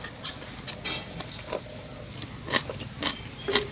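A person chewing a mouthful of crispy fried pork belly with green papaya salad, with several sharp crunches in the second half.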